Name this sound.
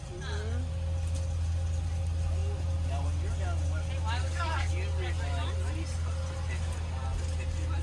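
school bus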